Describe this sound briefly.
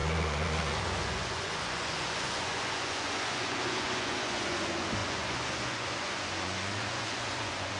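Semi truck's diesel engine running as the rig drives past on a wet road, over a steady hiss of tyres on wet pavement.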